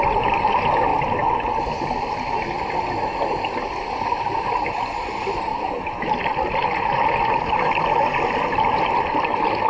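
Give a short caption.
Underwater sound through a camera housing.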